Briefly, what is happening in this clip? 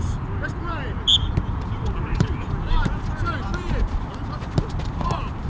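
Footballers calling out and shouting to each other during a passing drill on a training pitch, mixed with the short knocks of a football being struck.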